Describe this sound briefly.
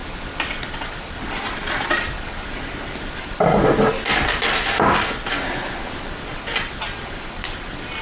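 Metal clinking and scraping inside a wood stove as its jammed air damper is poked and dug at with a bent nail.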